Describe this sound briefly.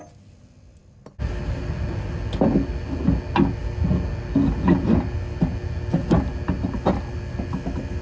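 A hammer tapping a socket to drive a new seal into a Kubota mower deck spindle housing.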